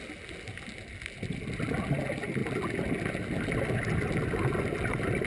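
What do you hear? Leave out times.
Scuba diver breathing through a regulator underwater.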